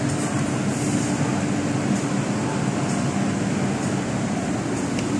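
Steady hum of an East Rail line electric train standing at the platform with its doors open, its air-conditioning and equipment running, with a steady low tone in the hum.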